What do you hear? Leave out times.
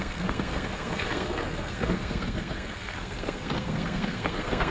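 Steady rushing wind and movement noise on the microphone.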